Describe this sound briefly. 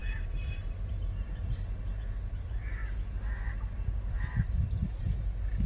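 Crows cawing several times, with small birds chirping, over a steady low rumble.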